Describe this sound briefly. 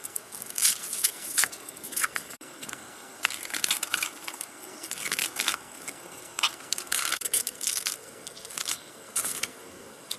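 Dry bamboo leaves and twigs crackling and crunching underfoot and under hand, in irregular bursts of sharp cracks and rustles, with occasional knocks from a machete working a bamboo shoot.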